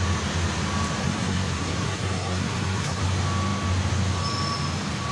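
Steady low hum with a hiss over it, like an engine or traffic running, and a faint short beep repeating about once a second.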